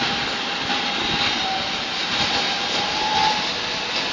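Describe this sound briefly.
Freight train of tank wagons rolling past on the station tracks: steady noise of wheels on rails.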